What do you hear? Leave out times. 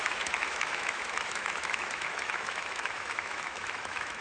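Audience applauding. It starts right away and holds steady as a dense run of many hands clapping.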